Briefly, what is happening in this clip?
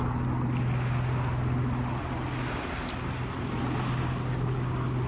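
Small surf waves washing up and draining back over sand, with wind buffeting the microphone.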